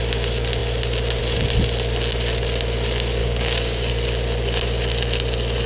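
Stick welding arc from a 3/32-inch 7018 electrode, crackling and sizzling steadily as a weld is run on a steel pipe post, over a steady low hum.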